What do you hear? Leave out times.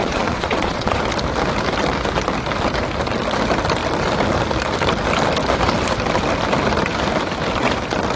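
Steady rain falling: an even hiss made of many small drop ticks, with no change throughout.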